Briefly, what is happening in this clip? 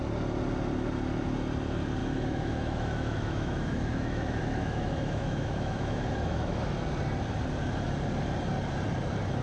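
ATV engine running under way on a dirt trail.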